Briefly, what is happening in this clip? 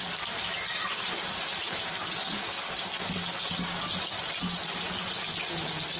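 Batter-coated chicken pieces deep-frying in hot oil: a steady, dense sizzle with fine crackling throughout.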